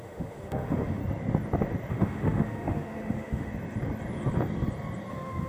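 Wind buffeting the microphone on a moving golf cart, a gusty low rumble, with a faint steady high whine underneath.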